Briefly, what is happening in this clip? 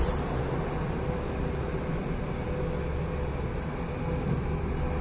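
Moskva-2024 metro train running, heard from inside the car.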